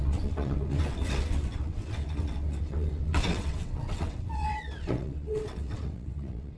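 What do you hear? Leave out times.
Wheels of a 25G passenger coach running on the track, heard from inside the moving train.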